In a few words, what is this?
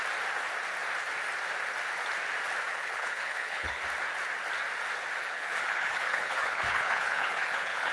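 audience applause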